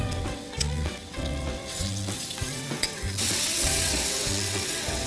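Chopped garlic sizzling in hot oil in a steel wok. The sizzle gets suddenly louder and fuller about three and a half seconds in.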